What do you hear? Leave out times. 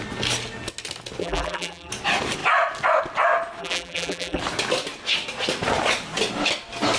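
Small dog giving short barks or yips.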